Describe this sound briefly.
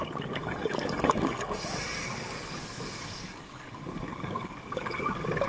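Scuba diver breathing through a regulator, heard underwater.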